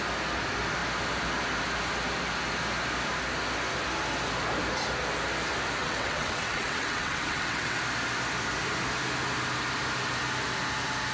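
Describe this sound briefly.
Sawmill band saw headrig sawing a Japanese kalopanax log on its carriage: a steady, loud hiss of blade and machinery.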